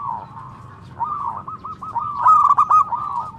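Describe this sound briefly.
Local zebra dove (perkutut) cooing.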